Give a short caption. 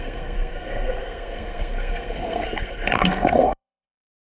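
Muffled underwater sound of a swimming pool heard from a submerged camera as a swimmer crosses, with a low rumble and a faint steady hum.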